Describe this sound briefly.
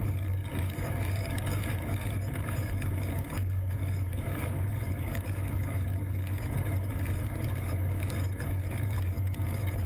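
Loud, steady low rumble of a bicycle rolling over wet pavement, with tyre noise and frame vibration carried straight into a GoPro Hero 2 mounted on the seat post.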